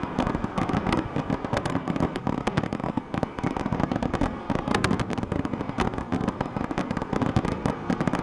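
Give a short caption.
Aerial fireworks display: shells bursting and crackling in a rapid, unbroken barrage.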